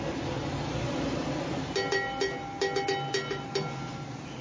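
About eight quick knocks of a bowl against the rim of an aluminium cooking pot, knocking out the last of the onion paste, each leaving a short metallic ring. A steady low hum sits underneath.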